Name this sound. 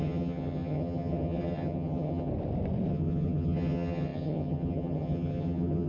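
wind noise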